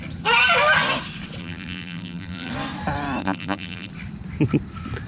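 Domestic geese honking: one loud honking call about half a second in, fainter calls around three seconds in, and two short honks near the end.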